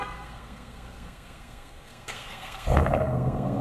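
Ram TRX's supercharged 6.2-litre Hemi V8 starting for the first time through a newly installed AWE 0FG exhaust: a short beep, then the starter turns briefly and the engine catches about two and a half seconds in with a loud flare, settling into a steady idle rumble.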